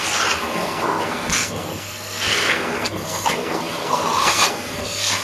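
Handheld vacuum cleaner running with a steady motor hum, its suction hiss surging again and again as the nozzle is pressed to and drawn over socks.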